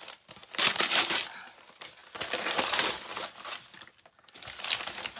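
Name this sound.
wrapping paper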